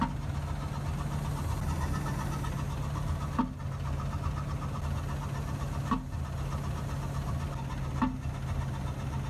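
A Ford 6.2-litre V8 idling roughly with a misfire, with four sharp pops spaced a few seconds apart. The pops are back popping through the open intake and air filter, the sign of a bad misfire, here caused by a broken exhaust valve spring.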